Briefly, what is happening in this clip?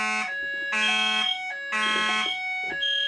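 Fire alarm horns, a Simplex mechanical horn and an EST Genesis horn, sounding together in evenly repeating pulses: the system is in alarm from a pull station.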